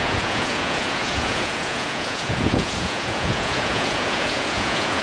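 Driving rain and gusting wind of a downburst, a steady rushing hiss, with a short low thump about two and a half seconds in.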